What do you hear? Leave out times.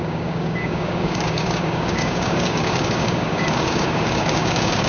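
Kenmore Elite over-the-range microwave's vent fan blowing hard as it is stepped through its speeds.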